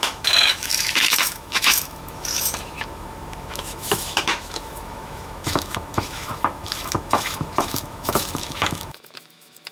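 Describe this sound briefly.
A wooden spoon clinks and scrapes against a ceramic bowl as thick Greek yogurt with bacon bits and chopped green onion is stirred.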